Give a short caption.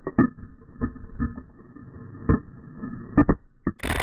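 Hockey rink board glass shattering and broken glass crunching, heard through a helmet camera. First a series of muffled sharp cracks and knocks.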